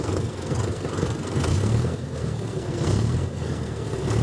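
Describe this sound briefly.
A few sharp clicks.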